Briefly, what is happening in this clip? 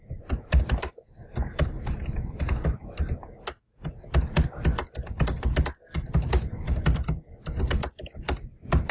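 Typing on a computer keyboard: a quick, irregular run of key clicks.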